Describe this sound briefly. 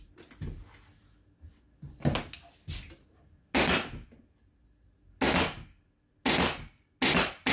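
Pneumatic upholstery staple gun firing staples through fabric into a wooden chair frame: sharp shots in quick groups of two to four.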